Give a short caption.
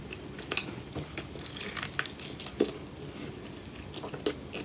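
Close-up chewing and biting on sauced fried chicken wings: faint chews with many short, scattered mouth clicks.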